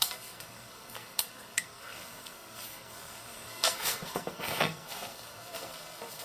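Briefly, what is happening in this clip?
A few sharp clicks and knocks over a faint steady hiss.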